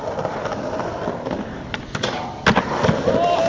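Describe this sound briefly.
Skateboard wheels rolling on pavement.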